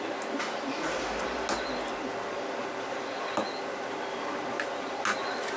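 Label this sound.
phone parts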